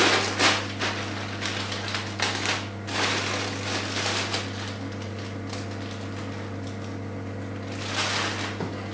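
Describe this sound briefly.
Plastic zip-lock bags holding ice cubes and rock salt rustling and crinkling in short bursts, several times, as they are handled and sealed, over a steady low hum.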